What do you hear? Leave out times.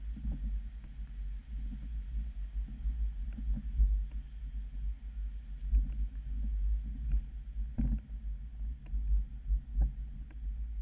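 Low, buffeting rumble of wind and handling noise on a handheld camera's microphone.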